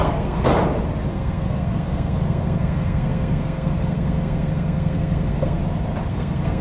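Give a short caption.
Heavy diesel engine idling with a steady low hum.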